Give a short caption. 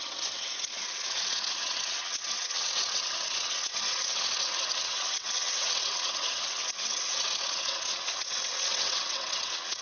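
Ornithopter wing gearbox driven slowly by a small eSky electric motor: a steady whir of motor and spur gears.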